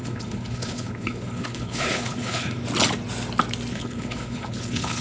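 Chicken broth pouring from a carton onto crumbled cornbread and bread in a foil pan, a faint wet trickle soaking into the dry crumbs, with soft crackles and a few small clicks around the middle.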